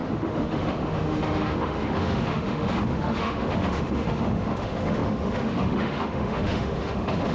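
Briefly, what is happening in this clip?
Interior running noise of a Toyama Chihō Railway 10030 series electric train (ex-Keihan 3000 series) at speed: a steady rumble of wheels on rail with a rapid, irregular clatter of clicks.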